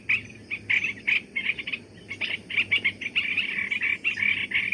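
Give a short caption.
Bird calls: a few scattered notes.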